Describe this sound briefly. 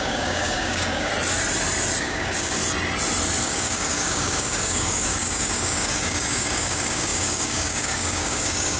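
Brazing torch flame hissing steadily as it heats a copper liquid-line joint.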